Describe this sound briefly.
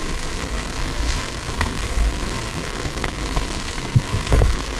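Underwater ambience as heard through a camera housing.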